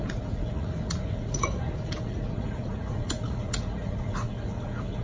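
Metal fork clicking and tapping against a bowl, a handful of light, separate clicks spread over a few seconds, over a faint steady room hum.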